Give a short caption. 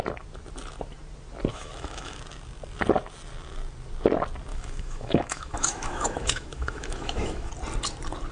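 A person eating close to the microphone.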